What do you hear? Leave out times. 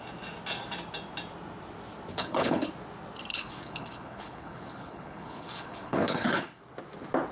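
Steel wrench and bolts on the steel tube of an engine stand being assembled.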